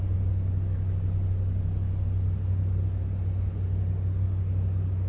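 A steady low hum with a faint hiss over it, unchanging throughout: the room's background tone.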